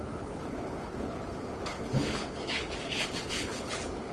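Kitchen knife scraping and slicing the skin off a firm, unripe mango in a run of short, quick strokes starting about two seconds in.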